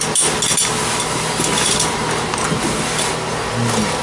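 Trousers being pulled up: clothing rustling with a few light clinks, most of them packed into the first second.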